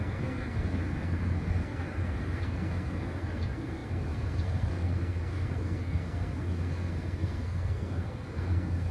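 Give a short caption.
Low, steady rumble of the cruise ship Concerto's engines as it manoeuvres away from the quay.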